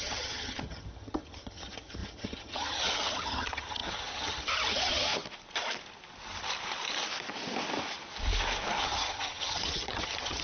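Gear being packed by hand: stiff canvas rustling and a bungee cargo net being stretched over it, with a few sharp clicks from the cord hooks and fittings.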